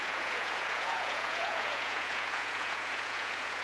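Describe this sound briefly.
A large theatre audience applauding.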